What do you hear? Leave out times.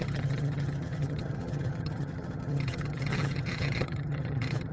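Wind buffeting a bicycle-mounted action camera's microphone at riding speed, a steady low rumble and hiss with scattered knocks from bumps in the road.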